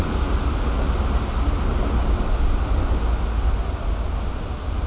Beermannstr., garden entrance near houses, night ambience, wind, city hum and passing train
(Sony PCM D50, DPA4060)